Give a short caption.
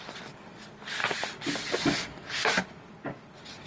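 Rustling and rubbing of a paperback book being handled and moved up close to the microphone.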